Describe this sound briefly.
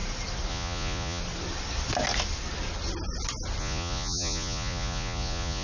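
Thin metal wire being cut into short lengths with wire cutters for model railings.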